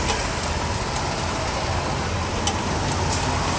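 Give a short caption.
Street traffic.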